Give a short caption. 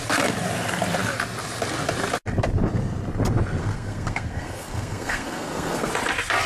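Skateboard wheels rolling on a concrete skatepark, with sharp clacks of the board popping and landing, across several cut-together clips.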